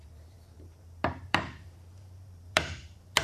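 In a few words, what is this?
chisel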